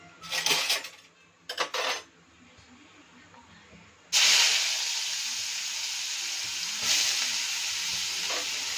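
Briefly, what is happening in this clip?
Finely chopped onions hitting hot oil in a metal kadai.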